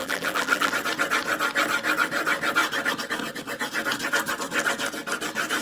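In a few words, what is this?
coloring on paper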